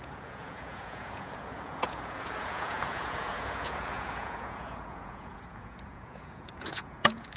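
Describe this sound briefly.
A car passing unseen along the road.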